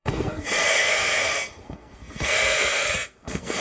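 A person breathing heavily through a hazmat suit's air mask: two long, hissing breaths of about a second each, then a shorter one near the end.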